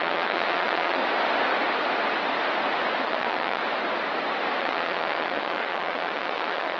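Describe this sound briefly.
Steady, even wash of ocean surf against a rocky shore, with no single breaking waves standing out.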